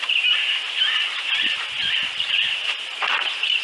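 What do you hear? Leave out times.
Outdoor ambience: a steady high-pitched chirring, with scattered knocks and clunks of lumber as a board and post are set in place under a planter box.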